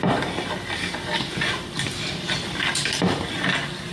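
Hard object knocking on a glass bowl: a sharp knock just after the start, another about two and a half seconds in and a third near the end, with lighter clicks and handling noise between.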